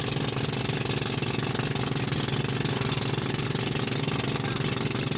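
Boat engine running steadily and loud on board, a fast, even chugging.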